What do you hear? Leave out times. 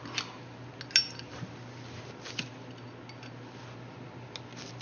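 Scattered sharp clicks of a handheld lighter being worked.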